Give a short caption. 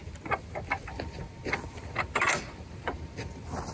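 Light, scattered clicks and knocks from handling the drawn triple-bow bed crossbow while a steel-tipped bolt is loaded.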